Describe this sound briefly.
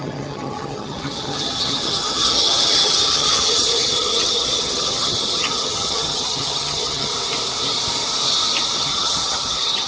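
Large belt-driven sawmill band saws running with a steady mechanical hum and rattle as a mahogany slab is sawn.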